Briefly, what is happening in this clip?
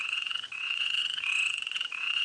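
Frog calling.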